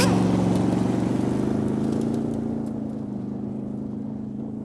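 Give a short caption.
Ford Mustang accelerating hard away on loose gravel, its tyres spraying stones.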